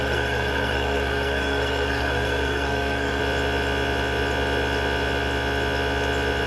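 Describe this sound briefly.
Mini benchtop centrifuge running steadily at speed, its small motor giving a constant hum with several steady tones as it spins tubes of cow blood to separate the components.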